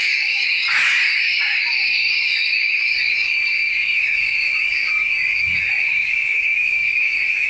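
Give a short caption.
Steady high-pitched whine from running candy-processing machinery.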